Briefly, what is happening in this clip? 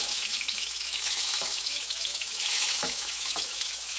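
Black sea bream fillet shallow-frying in hot oil, a steady sizzle with scattered crackles, while hot oil is spooned over the scored skin.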